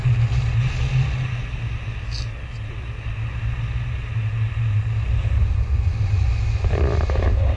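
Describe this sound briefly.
Wind buffeting an action camera's microphone in paraglider flight.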